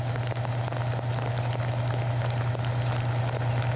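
Fire truck engine idling with a steady low drone, with light clicks and a brief hiss near the end.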